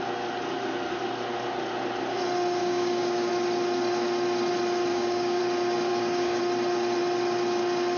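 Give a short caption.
Metal lathe running with a boring bar cutting inside a steel DOM tube set eccentric in a four-jaw chuck, taking a 19-thousandths pass. The sound starts abruptly and steadily.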